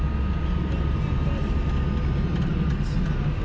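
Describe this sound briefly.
Car driving along a road, heard from inside the cabin: a steady low rumble of engine and tyre noise, with a faint steady whine above it.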